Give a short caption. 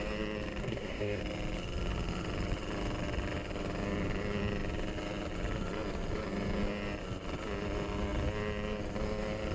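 Two-stroke Yamaha motorcycle engine running at a steady cruise, heard from the rider's seat.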